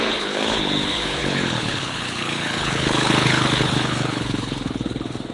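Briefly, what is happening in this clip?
Dirt bike engine revving through a wheelie.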